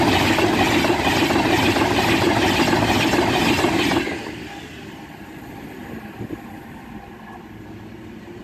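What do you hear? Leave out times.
A train passes the level crossing at speed.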